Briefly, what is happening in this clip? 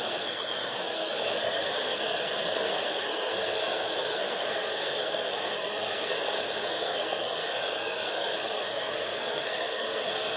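Bissell 3-in-1 corded stick vacuum running steadily, a constant rush of air with a high motor whine, as its floor nozzle is pushed back and forth over a shag rug.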